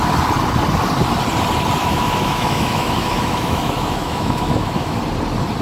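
Steady running noise of a moving vehicle's engine, a dense low rumble, with a faint steady whine over it that fades out about four and a half seconds in.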